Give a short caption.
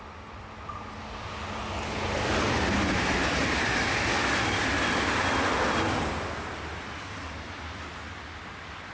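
agilis ET 440 electric multiple unit passing at speed.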